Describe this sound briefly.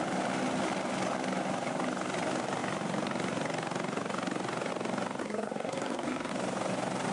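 LifeFlight medical helicopter hovering low, its rotor and turbine running steadily at a loud, even level as its downwash is used to blow a wet baseball field dry.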